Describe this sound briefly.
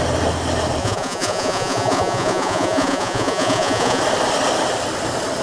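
Small sea waves washing onto a pebble shore.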